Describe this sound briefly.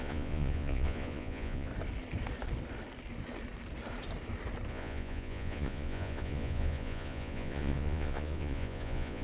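Mountain bike being ridden along a dirt trail: low wind rumble on the microphone mixed with tyre noise and rattle from the bike, over a steady hum.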